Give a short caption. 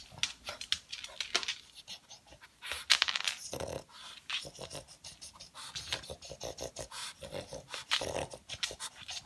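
Pug sniffing and snuffling noisily along the floor as it hunts for food pellets, in rapid, irregular bursts that sound like a noisy vacuum cleaner.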